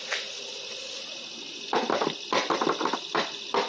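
Handling of a cardboard toy box with a clear plastic window: a quiet stretch, then from about two seconds in an irregular run of sharp clicks and taps as the box is picked up and handled.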